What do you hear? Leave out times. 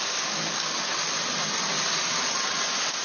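Lionel O-gauge model trains running on the layout.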